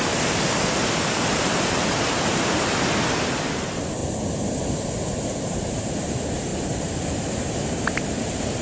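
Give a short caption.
Water cascading over a stepped concrete weir and gushing from a drain outlet into the river: a loud, steady rush of falling water.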